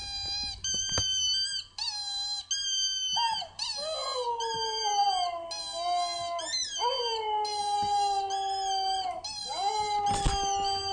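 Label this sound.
dog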